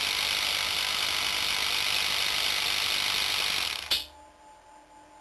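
A 24-volt DC brush motor in a wheelchair drive unit runs loud and steady through its reduction gearbox and differential. About three and a half seconds in it stops abruptly with a sharp click as the power is cut.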